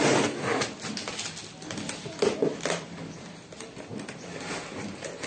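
Packing tape being ripped from a cardboard shipping box at the start, then scattered sharp taps and scratches of cardboard and tape as the box is worked open, with a quick cluster of clicks about two and a half seconds in.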